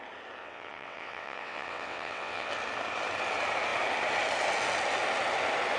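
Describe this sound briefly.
High-speed electric passenger train running past at speed.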